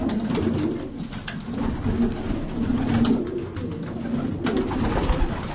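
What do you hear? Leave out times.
Many domestic pigeons cooing together, overlapping calls filling the loft, with brief wing flutters now and then.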